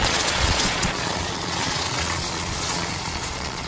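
Thick tomato stew cooking in an enamelled cast-iron pot while a spoon stirs it: a steady, soft hiss of frying and bubbling.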